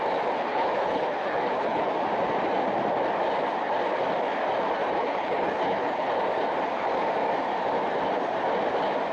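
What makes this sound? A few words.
train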